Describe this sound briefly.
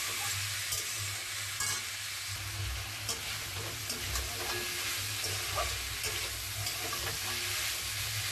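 Sliced potatoes and green tomatoes sizzling in mustard oil in a metal kadai while a metal spatula stirs them, scraping and clicking against the pan now and then.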